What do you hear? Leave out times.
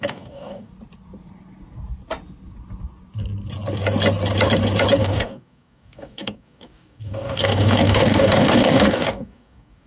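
Vintage Gamages sewing machine stitching in three short runs with a steady motor hum.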